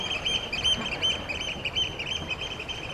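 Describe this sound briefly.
Manx shearwaters calling at night at their colony: a dense chorus of harsh, cackling calls over a high, fast-pulsing note.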